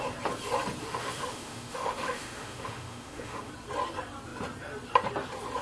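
Garlic sizzling in a pot while a wooden spoon stirs and scrapes it, with irregular knocks of the spoon against the pot, the sharpest about five seconds in.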